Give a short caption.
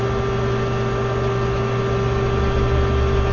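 A steady hum: one constant mid-pitched tone with fainter steady tones above it and a low rumble beneath, unchanging throughout.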